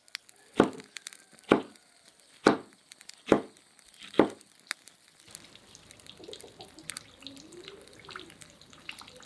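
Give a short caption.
Large knife chopping peppers on a wooden cutting board: irregular sharp knocks.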